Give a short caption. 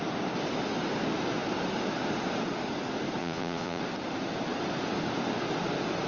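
Tiered waterfall rushing steadily, a continuous wash of falling water.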